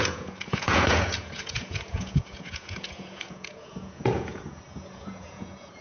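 Soaked rice sliding from a glass bowl into a pot of boiling jaggery water, with two sharp clinks of the bowl against the pot about half a second in and a single knock a little past the middle. Faint bubbling of the boiling syrup in between.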